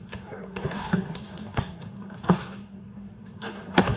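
A cardboard shipping box being handled and its flaps pulled open, with a few sharp knocks and scrapes of cardboard, the loudest about four seconds in. A steady low hum runs underneath.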